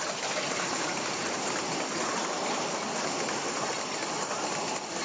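Covered freight wagons of a long freight train rolling past close by, steel wheels running on the rails in a steady, unbroken rail noise.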